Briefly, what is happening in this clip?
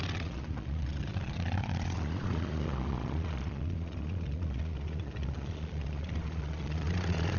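A large pack of Harley-Davidson cruiser motorcycles rumbling along at low speed, their V-twin engines idling and revving lightly as they move off together.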